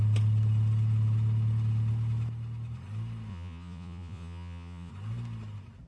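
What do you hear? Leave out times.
A car door shuts with a sharp thud.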